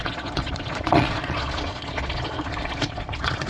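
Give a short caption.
A wooden spatula stirring and turning a thick curry in a frying pan.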